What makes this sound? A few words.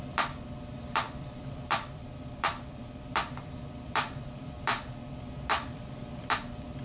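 clicks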